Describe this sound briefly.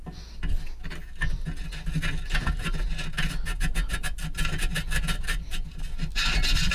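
The hand pump plunger on a Sheen flame gun's fuel tank being worked up and down in its brass cylinder, with a rasping rub from the plunger seal.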